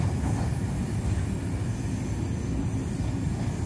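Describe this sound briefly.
Departing freight train: the diesel locomotive's engine hum fades as it pulls away, leaving the steady rumble of loaded sleeper wagons and Network Rail ballast hoppers rolling past.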